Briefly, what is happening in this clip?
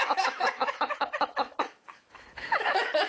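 Pekingese growling and snarling in quick, rattling bursts.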